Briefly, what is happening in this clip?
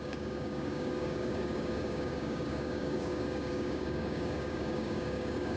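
Steady cabin noise inside an Airbus A320 in flight: the drone of the engines and rushing airflow, with a steady humming tone.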